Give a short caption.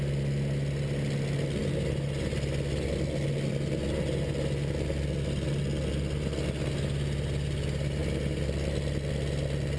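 Zlin Z-126 Trenér's four-cylinder Walter Minor engine and propeller running steadily at full takeoff power through the takeoff roll and climb-out, heard from inside the cockpit.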